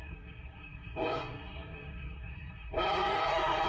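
Locomotive's Nathan K5LA five-chime air horn sounding a chord: a short blast about a second in, then a long blast starting near the end, the close of a grade-crossing signal. A steady low rumble of the train runs underneath.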